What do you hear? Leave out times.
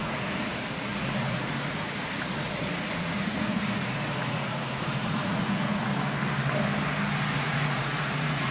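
Steady low mechanical hum under an even rushing noise, with a faint thin high whine coming and going.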